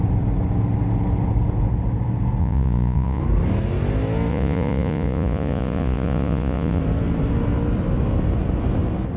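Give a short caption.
Dirt late model race car's V8 engine running, heard from inside the cockpit.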